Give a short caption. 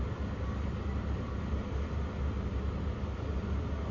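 Steady low rumbling background noise.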